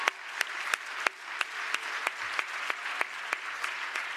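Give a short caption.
Audience applauding.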